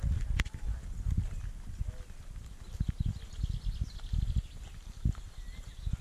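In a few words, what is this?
footsteps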